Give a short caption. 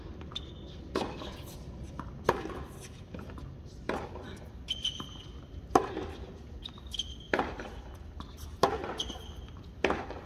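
Tennis balls struck by rackets and bouncing on a hard court in a rally.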